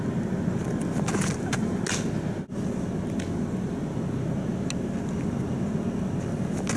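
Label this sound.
softball catch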